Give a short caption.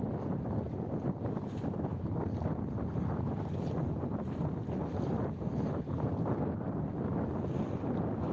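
Wind buffeting the microphone on the deck of a car ferry crossing the Danube: a loud, steady rushing noise that flickers in strength throughout.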